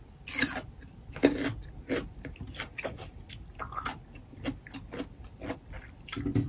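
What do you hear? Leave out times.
Close-miked eating: wet chewing and crunching of raw radish and snow crab, mixed with irregular snaps and cracks of snow crab leg shells being broken apart by hand.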